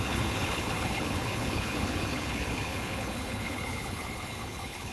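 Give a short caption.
Mercedes 420SEL's 4.2-litre V8 idling steadily, with one fuel injector pulled out of the intake and spraying into a cup for a fuel-delivery test on a misfiring cylinder.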